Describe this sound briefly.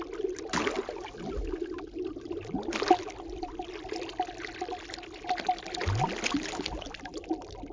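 Aquarium water bubbling and trickling steadily.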